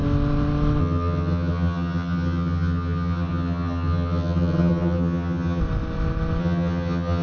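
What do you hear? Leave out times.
Sport naked motorcycle engine accelerating hard through the gears.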